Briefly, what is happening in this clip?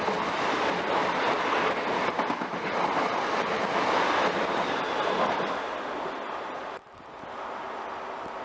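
Electric multiple-unit trains running through the station at speed close by, a loud steady rush of wheels on rail and air.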